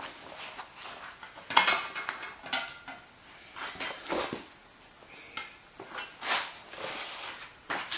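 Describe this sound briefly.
Metal clinking and clanking at irregular intervals, in short clusters: steel hand tools and locking pliers being handled against a sheet-steel windmill wheel.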